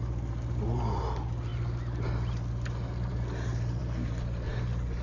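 Sportfishing boat's engine running with a steady low drone, with sea water washing along the hull and faint voices in the background.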